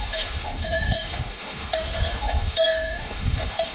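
Bells worn by a flock of sheep clanking irregularly as the animals move and graze, several bells at slightly different pitches, over a low rumble.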